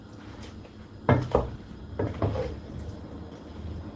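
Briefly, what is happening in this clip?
Wooden spoon scraping and knocking against a pot as chunks of raw seasoned chicken are stirred round with no water in it. The scrapes and knocks come irregularly.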